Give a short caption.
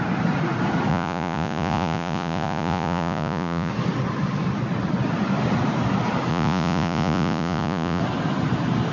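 Steady road and engine noise of a car driving.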